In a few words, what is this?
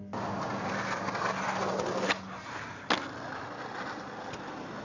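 skateboard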